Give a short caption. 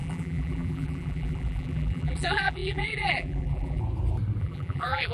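Mazda RX2 drag car accelerating hard down the strip.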